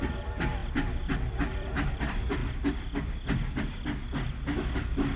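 Steam-train chuffing with hiss, an even beat of about four to five strokes a second over a low steady hum, as played for a toy steam locomotive running on its track.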